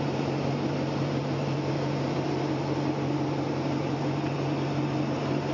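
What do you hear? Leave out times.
Off-road 4x4's engine running at steady revs, a constant low hum that holds one pitch throughout.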